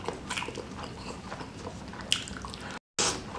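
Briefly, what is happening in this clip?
Close-miked wet eating sounds: chewing, lip smacks and sucking clicks as a sauce-soaked chicken wing from seblak is pulled apart by gloved fingers and eaten.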